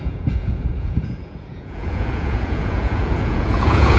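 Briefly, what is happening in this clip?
HNRail Class 37 diesel locomotive 37405.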